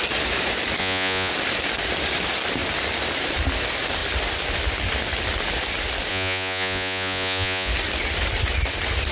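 Steady rain falling on leaves and grass: an even hiss with scattered drop taps, and a few low rumbles about three and a half seconds in and near the end.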